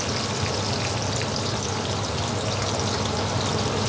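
Garlic, ginger, coriander and whole spices sizzling in sesame oil in a wok: a steady frying hiss with small crackles and pops. The aromatics are browning and turning fragrant, the stage before the hoisin sauce goes in.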